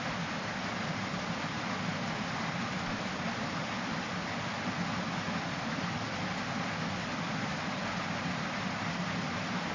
Dovestone Reservoir, Oldham, UK - Flowing water
Zoom H1 - Water flowing down a stone chute into the main reservoir